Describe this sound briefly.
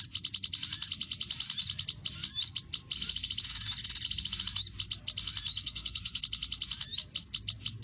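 Olive-backed sunbird calls: a fast, unbroken stream of high chirps, the lure call (suara pikat) used to draw sunbirds to the trap perch.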